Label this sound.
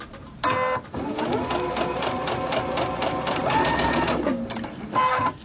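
sewing machine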